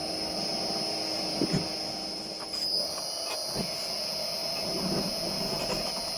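Uzor-N1 cold-forging machine's electric drive running with a steady high-pitched whine and hum while a steel bar is rolled through its bending rollers. About three seconds in the whine breaks briefly and then picks up again, and there are a few faint knocks from the bar.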